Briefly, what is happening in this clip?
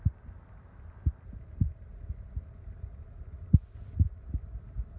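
Steady low hum of a running kitchen appliance drying meat, with a faint constant tone in it. About ten irregular dull thumps and rumbles run through it from the handheld phone being moved around.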